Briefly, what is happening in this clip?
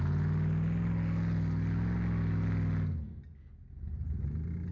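Off-road competition vehicle's engine running.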